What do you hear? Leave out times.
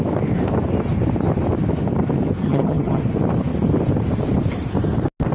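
Wind buffeting a phone's microphone at an open window of a moving bus, over the rumble of the bus and its tyres on the road.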